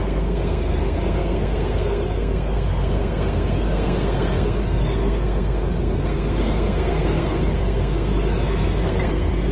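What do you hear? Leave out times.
XCMG XR360 rotary drilling rig running steadily while drilling, its Cummins diesel engine and hydraulics working under load.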